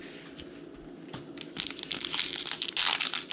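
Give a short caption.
Foil wrapper of a Bowman Chrome baseball card pack being torn open and crinkled by hand, in repeated short bursts with a few sharp clicks.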